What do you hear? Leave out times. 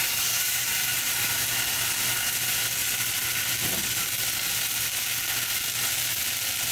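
Hamburger steak patty sizzling in a hot cast-iron skillet.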